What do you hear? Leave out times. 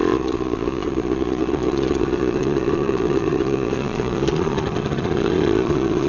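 1975 Yamaha DT250's single-cylinder two-stroke engine running at steady cruising revs under load on a dirt trail. The revs ease off briefly and pick up again a few times.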